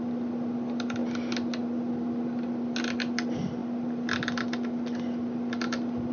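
Pencil drawing a line across the wooden frames of a fully framed model ship's hull: short clusters of scratchy clicks about a second apart, over a steady low hum.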